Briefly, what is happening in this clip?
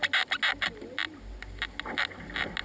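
Water splashing and dripping off canoe paddles and slapping the hull in quick, irregular spatters.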